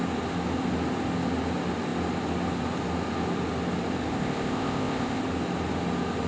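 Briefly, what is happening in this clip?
Steady background hum with a few held tones, like a fan or air conditioner running in a small room.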